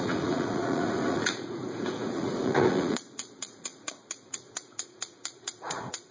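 Bluestar range-top gas burner running with a steady flame hiss that stops abruptly about three seconds in as the burner goes out. The electric spark igniter then clicks rapidly, about five clicks a second, for around three seconds, trying to relight the burner.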